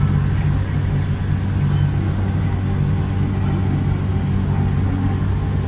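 Steady low hum of indoor room ambience, a continuous machine drone with a light hiss over it.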